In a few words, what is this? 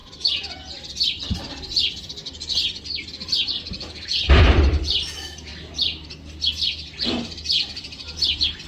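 bird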